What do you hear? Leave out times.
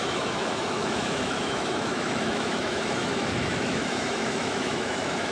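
Boeing 777 airliner's jet engines running at taxi power, a loud steady rushing noise, with the hiss of water-cannon spray from the airport fire tenders mixed in.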